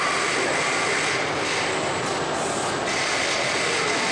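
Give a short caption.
Steady, loud factory machinery noise: a dense whirring hiss with a faint steady high whine, from an automated assembly line.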